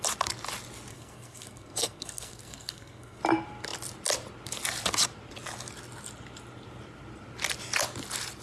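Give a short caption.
Pink slime being squeezed and kneaded by hand, making irregular sharp wet clicks and pops in bursts with short pauses between.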